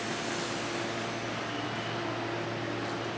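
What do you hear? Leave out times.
Steady background noise of a large railway terminal: a constant hum of ventilation and machinery.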